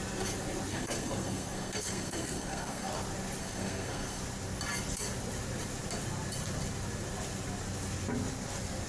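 Roti canai frying on a large flat griddle, a steady sizzle, with a metal spatula clicking and scraping against the griddle several times as the breads are turned and pressed.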